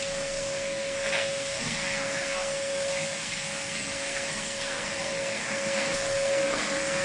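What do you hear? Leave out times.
Thin stream of hot water from a gooseneck kettle pouring onto coffee grounds in a pour-over dripper, a faint steady trickle. A steady humming tone runs underneath and is louder than the pour.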